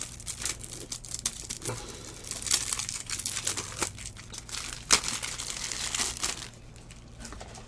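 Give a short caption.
A foil trading-card pack wrapper being torn open and crinkled by hand, in two spells of crackly rustling with sharp snaps.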